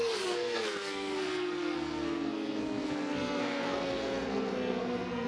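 600cc race motorcycles running at high revs. The engine note drops quickly about half a second in, slides lower as the bike slows for a corner, then starts rising again near the end as it accelerates.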